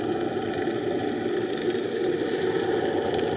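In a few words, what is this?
underwater drone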